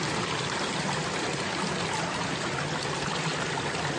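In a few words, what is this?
waterfall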